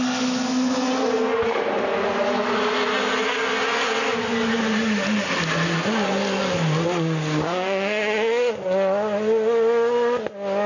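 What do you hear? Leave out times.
Rally car's engine running hard on a tarmac stage: the note holds high, drops as the driver lifts off for a corner.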